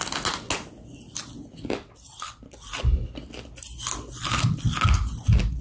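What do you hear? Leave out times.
Close-miked biting and chewing of a hard lump of charcoal.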